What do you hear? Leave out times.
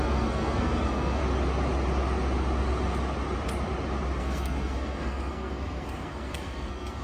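Departing High Speed Train.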